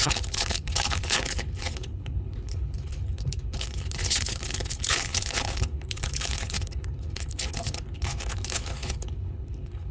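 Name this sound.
pack wrapper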